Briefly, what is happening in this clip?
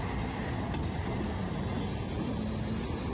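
Ford Excursion's engine running hard as its tyres spin in soft sand.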